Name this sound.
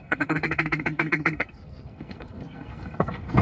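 duck call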